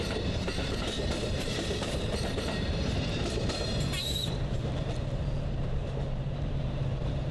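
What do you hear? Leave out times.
An NJ Transit double-deck Multilevel commuter train passing close by at speed, with steady loud rail and wheel noise from the coaches.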